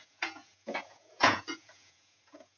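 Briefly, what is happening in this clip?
Slotted metal spatula knocking and scraping against a nonstick kadai as an onion-tomato masala is stirred. A few separate knocks come first.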